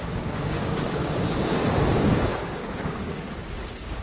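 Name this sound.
sea waves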